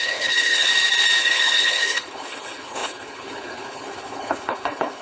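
Ryobi bandsaw running with a steady whine as it cuts a metal blank, stopping abruptly about one and a half seconds in. Then four light clicks as the cut metal pieces are handled.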